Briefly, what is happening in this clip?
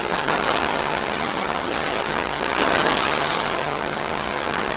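Wind buffeting the microphone over the steady wash of waves and boat wakes, with irregular gusts and splashes throughout.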